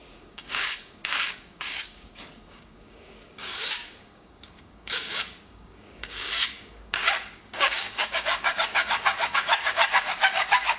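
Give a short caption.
A steel mill file rasping along the cut edge of aluminum Schluter tile-edge trim, taking off its sharp burrs.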